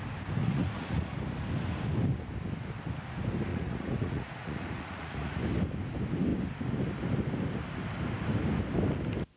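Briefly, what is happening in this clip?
Wind buffeting the camcorder's microphone.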